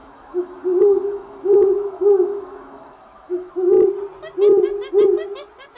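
A series of low hooting calls, about seven, rising and falling over a steady low hum, with a quick run of short high chirps near the end.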